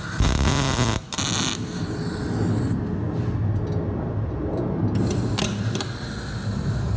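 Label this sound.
welder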